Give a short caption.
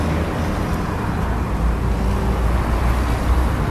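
Steady low rumble of road traffic.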